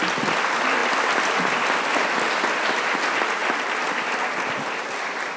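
Audience applauding, building quickly at the start and slowly dying away near the end.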